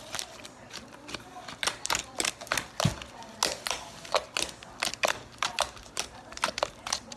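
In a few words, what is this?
slime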